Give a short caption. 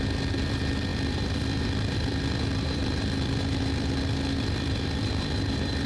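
Helicopter engine and rotor running steadily in flight, heard from inside the cabin: a loud, constant drone with a steady high whine on top.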